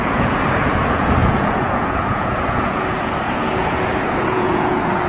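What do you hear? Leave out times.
Road traffic.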